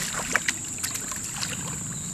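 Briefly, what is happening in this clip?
Fishing reel being cranked and rod handled while a hooked smallmouth bass is brought alongside a kayak: scattered irregular clicks and knocks over low water and hull noise.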